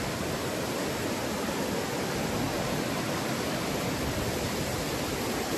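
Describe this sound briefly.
Water of a rocky waterfall cascading and splashing over boulders and rock slabs, a steady rushing noise.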